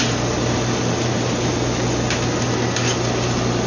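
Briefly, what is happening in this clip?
Scallops sizzling as they are laid into a sauté pan of oil heated nearly to smoking on a gas burner.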